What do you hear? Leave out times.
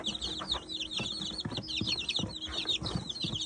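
A brood of 19-day-old chicks peeping continuously, many high chirps overlapping. There is a steady low hum underneath, and scattered light taps as the chicks peck at grain.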